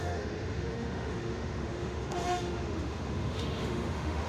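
Steady engine and road rumble of a moving road vehicle, with a short horn toot a little before halfway through.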